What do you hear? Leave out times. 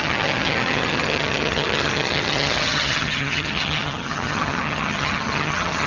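De Havilland Canada DHC-1 Chipmunk's Gipsy Major four-cylinder engine and propeller running at takeoff power.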